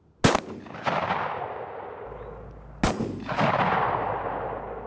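Two 12-gauge shotgun blasts about two and a half seconds apart, each a sharp crack followed by a long rolling echo that dies away over about two seconds.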